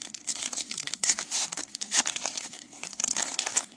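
A 2012 Topps Heritage baseball card pack wrapper being torn open and crinkled by hand, a busy run of crackling and tearing that starts about half a second in and dies away near the end.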